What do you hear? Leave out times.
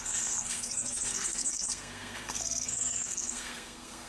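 Birds chirping in several short, high trills.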